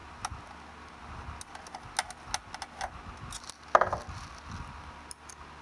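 Small metal clicks and taps of hand assembly as an aluminum channel is fitted to a plastic robot chassis and screwed on with a hex driver, with one louder knock about four seconds in.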